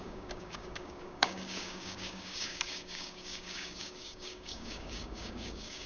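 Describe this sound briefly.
Hands rubbing and scraping as a slab of pork for homemade Duroc bacon is coated with maple syrup and a dry rub, with scattered light clicks and knocks. A thin steady hum runs underneath.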